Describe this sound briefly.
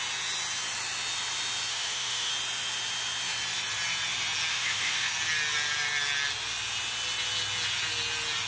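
Handheld electric rotary tool running steadily with a small grinding bit, grinding down thick, fungus-damaged toenails, with a scratchy grinding that comes and goes as the bit is pressed to the nail.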